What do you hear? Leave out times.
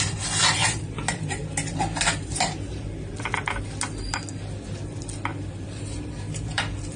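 A metal spoon scraping and clinking against a stainless-steel mixer-grinder jar and a glass bowl while thick, wet masala paste is scooped out, making irregular clinks and scrapes. A steady low hum runs underneath.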